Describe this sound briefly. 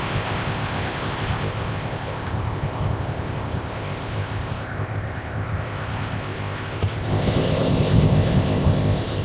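Water rushing steadily over a low concrete weir in a muddy stream running high after days of rain.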